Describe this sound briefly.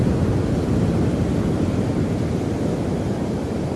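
Small ocean surf breaking and washing over a shallow beach.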